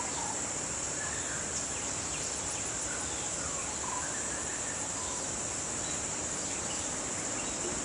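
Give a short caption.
A steady high-pitched insect chorus over a constant even hiss, with scattered short chirps through it.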